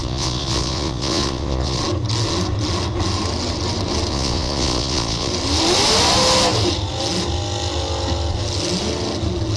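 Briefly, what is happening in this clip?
V8 dirt-track race car engine heard on board, revving up and easing off lap after lap.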